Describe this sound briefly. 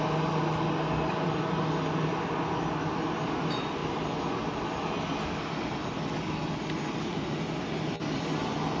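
Jet engines of a Cebu Pacific Airbus A320 running steadily as the airliner moves along the runway, an even rushing noise with a constant low hum underneath.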